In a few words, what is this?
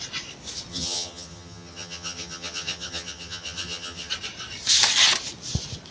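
colored pencil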